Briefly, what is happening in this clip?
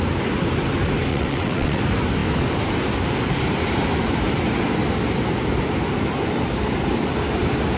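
Steady rushing noise of surf and wind, with no distinct events.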